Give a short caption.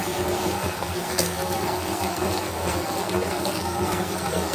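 Water running into a bathtub.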